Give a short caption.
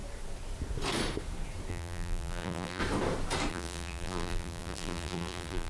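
An interior door being opened and closed, heard as a series of knocks and clatters.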